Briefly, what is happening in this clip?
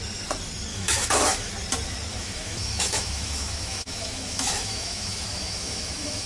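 Metal spatula stirring and scraping chopped amaranth greens (siru keerai) frying in an aluminium kadai, with a steady sizzle under short clinks of the spatula against the pan.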